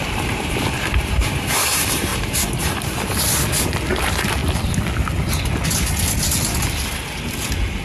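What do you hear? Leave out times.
Metal tongs lifting boiled herbs out of a pot of hot broth.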